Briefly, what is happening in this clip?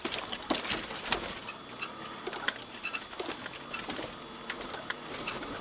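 Irregular knocks and rattles inside a moving vehicle's cabin, picked up by a dashcam, with a faint steady high whine throughout.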